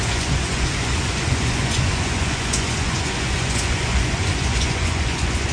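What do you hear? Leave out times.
Heavy rain falling steadily on a patio and lawn, a dense even hiss with a few sharper drip ticks, starting abruptly a moment in.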